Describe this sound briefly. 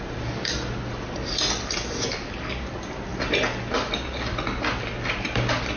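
Close-up eating sounds of someone biting into and chewing a boiled dumpling.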